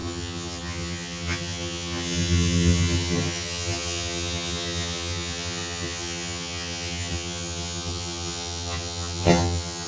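A car engine running steadily with a low hum, swelling louder for about a second around two seconds in. A single sharp knock comes about nine seconds in.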